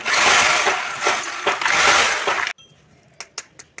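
Loud rustling and handling noise as tools and a plastic bag are rummaged through. It stops abruptly, and a quick run of light hammer taps follows, about four or five a second: a club hammer tapping a plastic wall plug into a hole drilled in the wall.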